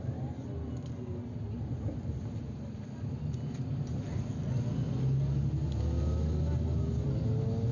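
A NefAZ 5299 city bus heard from inside while driving: steady engine and road rumble, with a whine that rises in pitch and grows louder from about four and a half seconds in as the bus picks up speed.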